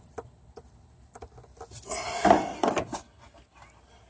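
Light clicks and clinks of a metal oil cooler being handled and seated against the engine block, with a louder rubbing, scraping burst lasting about a second, one and a half seconds in.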